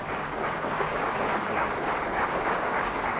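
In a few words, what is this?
audience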